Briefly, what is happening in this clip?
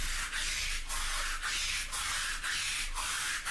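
Sticky lint roller rolled over a cloth mat.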